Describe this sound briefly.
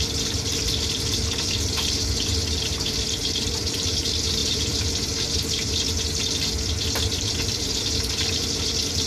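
Steady hiss with a low hum underneath, unchanging throughout, with faint scattered clicks and smacks of someone eating rice and tofu by hand from a metal bowl.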